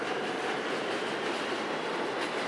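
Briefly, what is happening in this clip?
R160B subway train pulling into an elevated station: its wheels rumble loudly on the rails as it rolls along the platform, under a steady electric motor whine.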